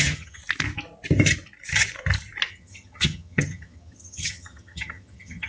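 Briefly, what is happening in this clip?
Eating by hand: fingers mixing rice with chicken liver fry on a steel plate, and chewing with many short mouth clicks and smacks.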